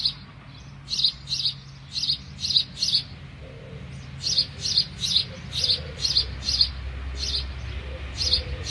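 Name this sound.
bird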